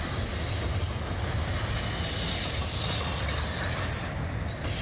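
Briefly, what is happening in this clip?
Double-stack intermodal well cars rolling past at track speed: a steady, loud rumble of steel wheels on rail, with brief high-pitched wheel squeals several times.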